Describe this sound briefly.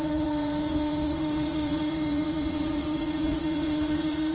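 Antonov An-2's electric inertia starter winding up its flywheel for engine start: a steady whine that climbs slowly in pitch and grows a little louder.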